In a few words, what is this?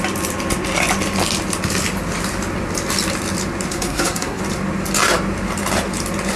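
scissors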